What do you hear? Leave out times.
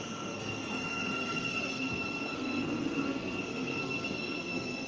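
Thameslink Class 700 electric train moving slowly along the platform, giving a steady high-pitched whine made of several tones over a low rumble.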